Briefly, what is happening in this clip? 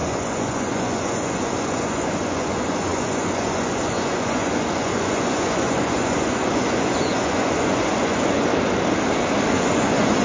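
Steady outdoor background noise like a distant traffic hum, with a faint, regular, high-pitched insect chirping over it.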